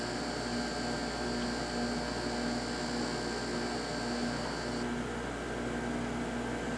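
Hughes HTT-1000-C04 reflow solder power supply and its heat bar under power, giving a steady electrical hum with a high-pitched whine while the bar is held glowing at 600 degrees. The whine cuts off suddenly about five seconds in as the heating cycle ends.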